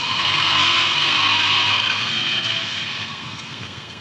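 A road vehicle passing by in street traffic: its noise swells to a peak about a second or two in and then fades away.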